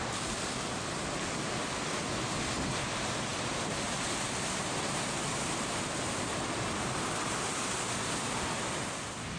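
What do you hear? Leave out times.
Pacific surf breaking on a basalt rock shore: a steady rush of waves.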